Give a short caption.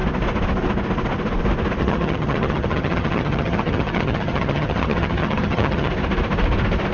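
Bulleid Battle of Britain Pacific steam locomotive 34053 Sir Keith Park, a three-cylinder 4-6-2, working under power with a steady loud running noise.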